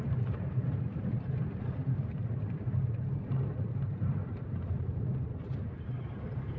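Toyota Vios at speed on the highway, heard from inside the cabin: a steady, loud low rumble of engine and road noise.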